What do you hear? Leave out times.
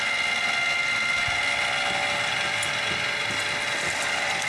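Electric motor of a motorized satellite dish mount whining steadily as it swings the dish along the satellite arc.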